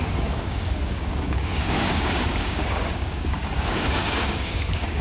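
Wind buffeting the microphone, a steady low rumble with gusts that swell and fade about every two seconds.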